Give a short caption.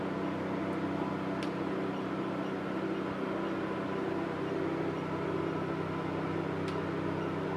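Steady hum of a diode laser hair removal machine's cooling system running during treatment, several steady tones over a fan-like rush.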